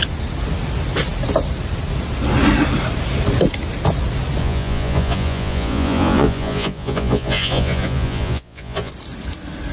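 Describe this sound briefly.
Blue painter's tape being slowly peeled off wood, giving scattered soft crackles and clicks over a steady low rumble.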